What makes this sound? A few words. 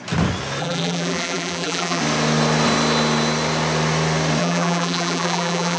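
vacuum cleaner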